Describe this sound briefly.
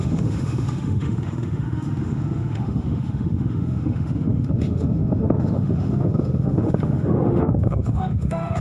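Strong wind buffeting the microphone, a steady low rumble.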